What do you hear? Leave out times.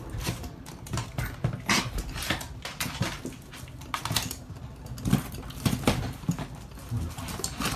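Toy poodles' claws clicking and skittering on a hard floor as they run about, irregular quick taps.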